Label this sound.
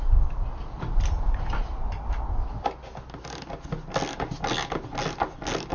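ratchet wrench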